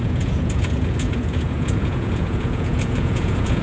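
Bus running on the road: a steady rumble of engine and road noise, with a few brief light ticks and rattles.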